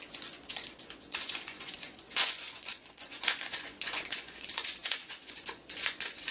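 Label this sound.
foil wrapper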